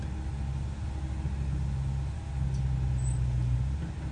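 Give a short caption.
CAT 307E2 mini excavator's diesel engine running steadily, with a few sharp knocks spread through.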